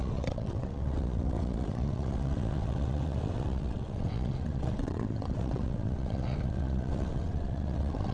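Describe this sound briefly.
A group of V-twin cruiser motorcycles, mostly Harley-Davidsons, running together at low speed as a convoy moves off. It is a steady low rumble from the rider's own bike and the bikes around it.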